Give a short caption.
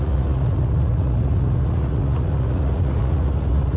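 1968 VW Type 3 Fastback's air-cooled flat-four engine, heard from inside the cabin while driving.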